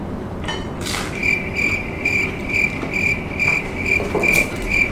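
Cricket chirping: a loud, even, pulsing chirp about two and a half times a second, starting about a second in after a short whoosh.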